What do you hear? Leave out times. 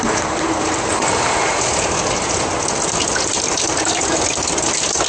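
Rain falling steadily, with many small drops ticking and dripping close by.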